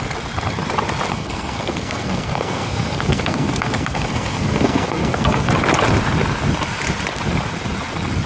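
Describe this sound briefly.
Mountain bike riding fast down a rough grassy track: wind rushing over the microphone and tyres rolling on the turf, with frequent sharp rattles and knocks from the bike jolting over bumps.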